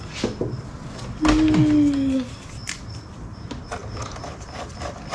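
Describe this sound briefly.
Hand tool tightening the hose clamp on an engine's air intake tube: scattered clicks and light knocks.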